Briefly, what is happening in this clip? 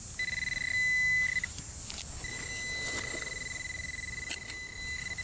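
Handheld metal-detecting pinpointer probed into a freshly dug hole, beeping a steady high tone, first in short pulses.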